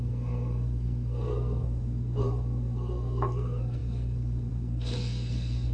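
Steady low electrical hum on a room recording. Over it come a few faint breath sounds, then a louder hissing breath near the end lasting just under a second.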